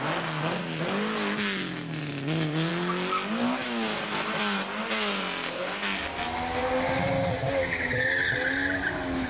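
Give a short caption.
Rally car engine revving hard, its pitch rising and falling repeatedly through gear changes and lifts as it is driven at speed through a bend.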